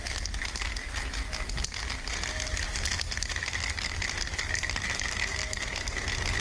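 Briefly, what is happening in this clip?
Aerosol spray paint can hissing as paint is sprayed onto a wall, the hiss flickering unevenly, over a low rumble.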